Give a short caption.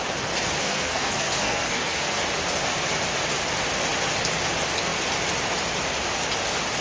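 Steady heavy rain falling: a dense, even hiss made up of many small drop ticks.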